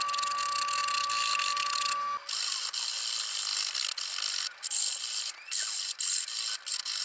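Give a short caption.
Shinto-style saw-blade rasp scraping across a cherry handle blank: a coarse rasping with each push stroke.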